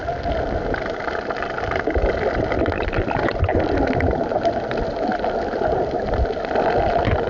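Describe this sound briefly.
Muffled water noise picked up by a submerged camera, gurgling and rushing, with scattered sharp knocks.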